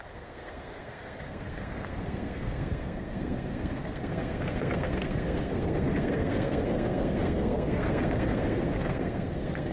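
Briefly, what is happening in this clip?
Mountain bike rolling fast down a rocky dirt trail: wind rushing over the microphone with the tyres crunching over stones and the bike rattling and knocking.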